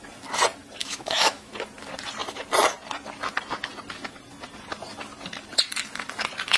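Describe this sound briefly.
Fingers cracking and peeling the shell off a large cooked red shrimp, close to the microphone: a run of small wet crackles with a few louder snaps scattered through, mixed with wet mouth sounds as the shrimp meat is eaten.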